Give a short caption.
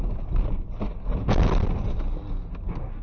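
Dashcam audio of a vehicle driving on a wet road: a steady low rumble of road and engine noise.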